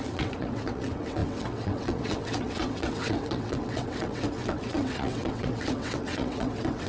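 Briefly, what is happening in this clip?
Hand patting and pressing tortilla dough flat on a plastic sheet.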